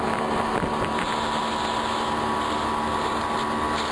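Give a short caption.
Boat motor running steadily under a loud rush of wind and water.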